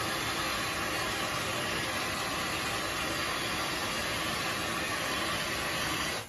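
Steam locomotive letting off steam in a steady, loud hiss that cuts off suddenly near the end.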